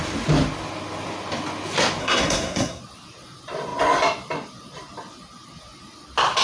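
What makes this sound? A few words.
kitchen cabinet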